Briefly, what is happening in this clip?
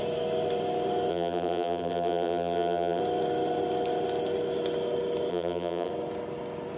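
Denford Novaturn CNC lathe turning a metal bar: the spindle and cut make a steady whine with several fixed tones and scattered faint ticks.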